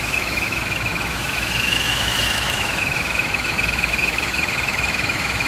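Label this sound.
insects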